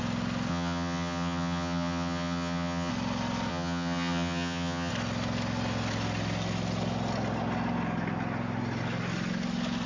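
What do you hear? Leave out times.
Riding lawn tractor's engine running steadily as it mows.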